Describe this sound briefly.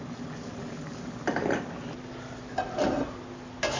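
Diced apple sizzling and bubbling in melted butter and sugar in a frying pan, the sugar starting to caramelise. A few knocks and scrapes of pots and utensils.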